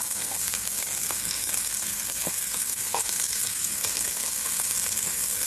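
Mole paste frying in hot oil in a saucepan: a steady sizzle with scattered small pops and clicks.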